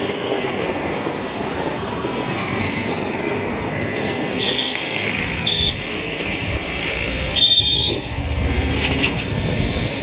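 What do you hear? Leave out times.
Road traffic crossing a bridge: motorcycles and other vehicles running past.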